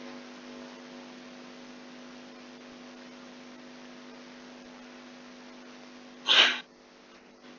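Steady low electrical hum with a few even overtones, then about six and a half seconds in a single short, loud burst of breath noise from a person, after which the hum cuts out.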